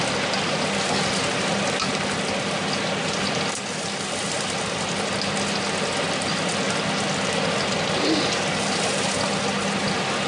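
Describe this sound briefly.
Garlic prawns sizzling steadily in oil in a stainless-steel wok.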